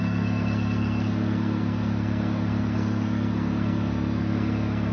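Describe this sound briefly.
Forimi FMD-II 808 nm diode laser hair removal machine: its cooling system hums steadily, and a rapid high-pitched beeping sounds while the handpiece fires.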